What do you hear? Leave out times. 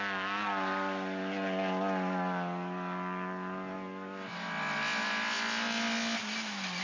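Rally cars taken one after another through a tarmac corner at full attack, engines revving hard with the pitch climbing and dropping through gear changes and throttle lifts, and tyres skidding. The first is a Lada 2107, holding a high steady rev.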